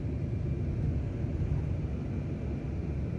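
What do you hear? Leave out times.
Steady engine and road rumble heard from inside a moving vehicle's cabin, with a faint steady high tone above it.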